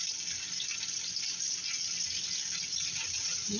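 A steady high hiss in the background, with a few faint light ticks.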